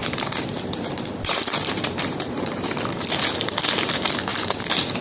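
Clear plastic bag crinkling and crackling as it is handled and pulled off a camera battery, with a sudden louder rustle about one and a half seconds in.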